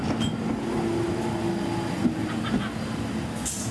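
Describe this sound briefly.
Pullman Standard R46 subway train rolling into an elevated station.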